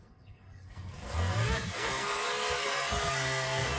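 Gas hedge trimmer's small engine starting up about a second in, rising in pitch as it revs, then running steadily at high speed.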